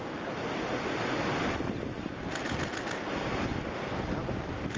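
Small sea waves washing over a rocky shoreline, with wind on the microphone. Twice, a short run of rapid high clicks.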